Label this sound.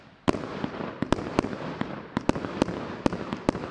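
fireworks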